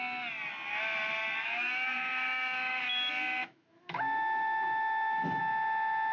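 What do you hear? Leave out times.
Kodak dock photo printer's internal motor whining in two abrupt runs.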